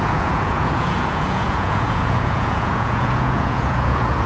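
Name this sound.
jet engine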